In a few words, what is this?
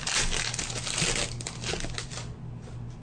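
card pack wrapper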